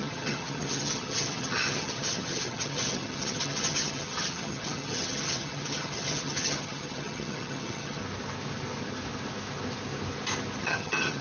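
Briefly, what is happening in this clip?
Kitchen extractor fan running steadily under a spell of clattering and rustling as kitchen items are handled.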